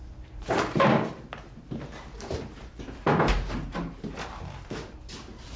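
A series of knocks and thuds in a small room: a loud thump about a second in and another just after three seconds, with lighter knocks about every half second between and after.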